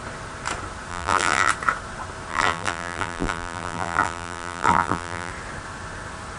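Clear plastic photopolymer stamp case being handled: a few scattered plastic clicks and taps, the loudest about five seconds in, with quiet room tone between.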